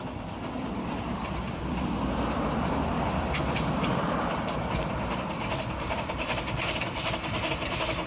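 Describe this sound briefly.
A 12¼-inch gauge miniature steam locomotive approaching and passing close by, its steam exhaust chuffing in a quick even rhythm that grows louder as it nears.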